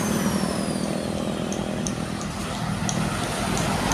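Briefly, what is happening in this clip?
Highway traffic passing close by.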